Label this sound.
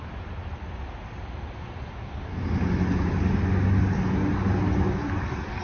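vehicle engine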